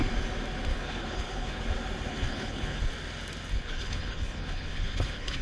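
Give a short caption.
A sportfishing boat under way: steady engine rumble and the hiss of wake water, with wind noise on the microphone.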